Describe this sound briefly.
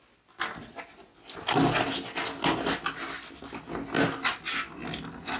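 Cardboard and paper being handled: rustling and scraping, with a few dull knocks as a lid is fitted onto a kraft cardboard box.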